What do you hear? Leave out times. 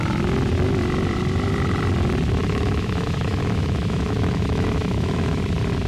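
Gorenoise: a wall of harsh, heavily distorted noise with a dense low rumble and a slowly wavering hum above it.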